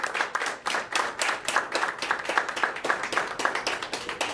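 Audience applause: many hands clapping, thinning out and fading away near the end.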